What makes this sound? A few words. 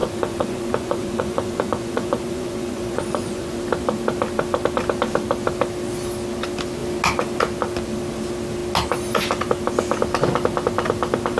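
computer clicking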